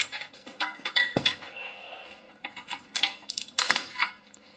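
Steel brake-shoe springs and pliers clinking and scraping against a rusty Toyota 60 series rear drum-brake backing plate as the springs are pried off, a string of sharp metallic clinks that stops a little after four seconds in.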